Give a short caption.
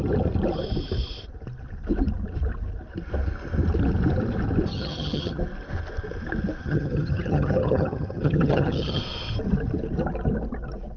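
Scuba diver breathing through a regulator underwater.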